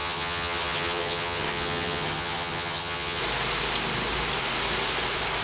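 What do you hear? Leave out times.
Heavy rain falling in a downpour: an even, steady hiss that doesn't let up.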